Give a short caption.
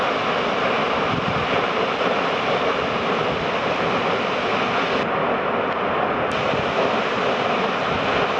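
Steady rushing of a large volume of water spilling over an overflowing dam and crashing down a rock face in a heavy, spray-filled cascade.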